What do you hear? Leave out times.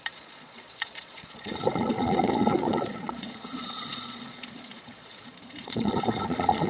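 Scuba regulator breathing heard underwater.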